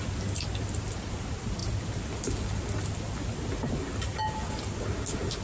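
Close-up eating sounds: soft scattered clicks and crackles of chewing and of fingers picking at crispy roast chicken, with one sharper click about four and a half seconds in.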